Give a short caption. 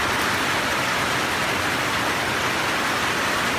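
Steady rain falling, an even hiss with no pauses or letups.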